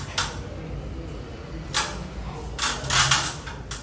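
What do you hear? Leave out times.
Irregular knocks, clicks and clatter of tools and parts being handled during installation work.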